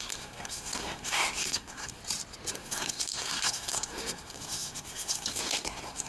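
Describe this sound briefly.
Cardstock being handled, folded and creased by hand.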